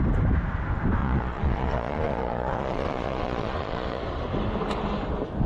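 Strong wind buffeting the microphone in gusts, with a swell of rushing noise about one and a half to two and a half seconds in.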